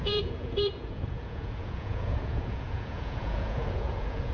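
Two short vehicle-horn toots about half a second apart, over a steady low rumble of street traffic.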